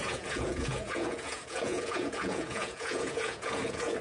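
A cow being milked by hand: jets of milk squirting from the teats in a steady rhythm, a few strokes each second.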